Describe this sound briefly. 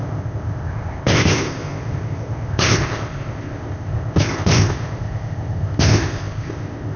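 Fireworks display.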